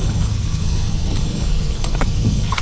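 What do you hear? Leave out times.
Water splashing in three short bursts at the side of a fishing kayak, over a steady low rumble.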